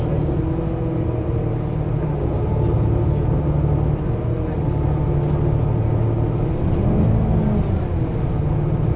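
Solaris Urbino 18 Hybrid articulated bus's hybrid diesel drivetrain running: a steady low engine drone whose pitch briefly rises and falls about seven and a half seconds in.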